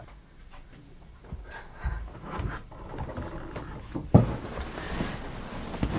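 Soft rustles and knocks of a person moving about in a small room, with one sharp thump about four and a half seconds in.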